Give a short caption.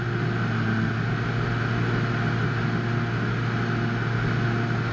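Electric motor and propeller of an FPV model airplane, heard through its onboard camera: a loud, steady hum.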